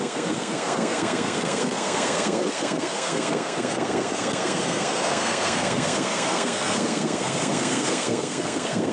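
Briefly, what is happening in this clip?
Rough sea surf breaking and churning against rocky cliffs, a continuous wash of water noise that swells and eases, with strong wind buffeting the microphone.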